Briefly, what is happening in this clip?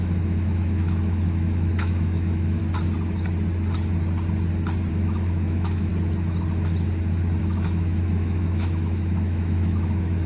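Honour-guard rifle drill: a run of sharp clacks and knocks as rifles are handled and slapped in gloved hands.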